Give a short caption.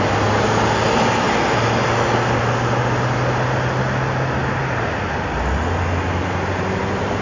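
Road traffic: cars and trucks driving past on a busy road, a steady rush of tyres and engine hum.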